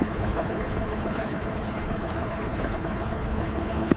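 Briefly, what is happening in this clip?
IO Hawk Legend Lite electric scooter riding at about 20 km/h: a steady electric motor hum over wind and road noise.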